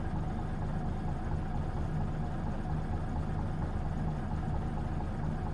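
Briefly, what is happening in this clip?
Scania OmniLink CL94UB city bus with its engine running, a steady low hum that does not change pitch.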